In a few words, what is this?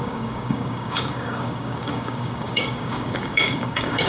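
fork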